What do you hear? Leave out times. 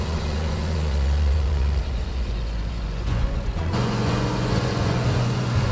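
Engine of a heavy forestry tractor running under load as it pulls a loaded log trailer through deep mud and water.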